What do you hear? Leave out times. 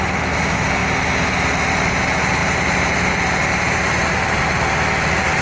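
Massey Ferguson tractor's diesel engine running steadily under load as it hauls a trolley heavily loaded with sugarcane.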